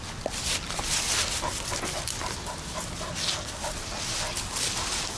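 Grass and leafy bushes rustling with irregular footsteps as a dog on a leash pushes through the undergrowth with a person following close behind.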